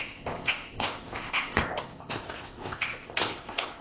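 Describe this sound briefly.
A spoon stirring hot water into freeze-dried chilli inside a foil food pouch.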